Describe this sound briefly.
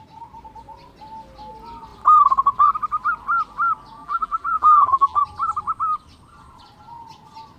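Zebra dove (perkutut) cooing.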